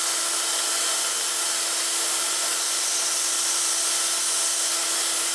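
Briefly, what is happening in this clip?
Bench belt sander running while the edge of a steel part is ground against the belt: a steady motor hum under a dense high hiss. The hum dips lower in pitch a few times in the later part.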